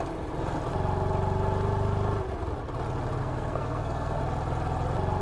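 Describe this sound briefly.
Small commuter motorcycle's engine running as the bike pulls away.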